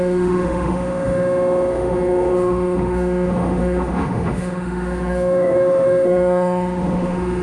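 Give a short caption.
Mooring winch machinery on a large container ship running with a steady hum of several fixed tones, swelling a little now and then as the lines are worked.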